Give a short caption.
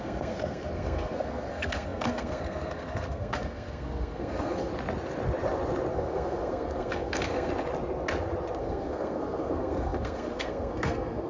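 Skateboard wheels rolling on concrete, cut with many sharp pops and clacks of ollies, tail snaps and landings.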